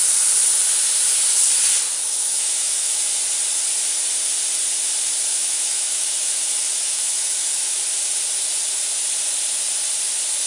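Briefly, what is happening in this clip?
Plasma torch of a portable CNC cutting machine cutting steel plate: a steady, loud hiss of the cutting arc with a faint underlying whine.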